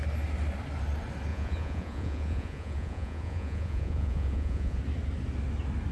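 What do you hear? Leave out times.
Road traffic.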